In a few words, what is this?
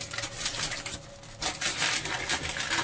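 paper bag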